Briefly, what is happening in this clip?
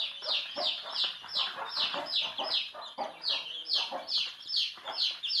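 A brood of young chicks peeping almost without pause.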